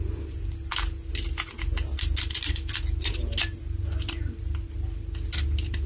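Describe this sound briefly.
Light, irregular clicks and taps of a smartphone's main board and metal shields being pressed and fitted into the phone's plastic frame by hand, over a steady low hum.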